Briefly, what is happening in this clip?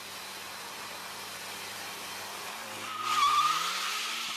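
Volkswagen Golf GTI idling.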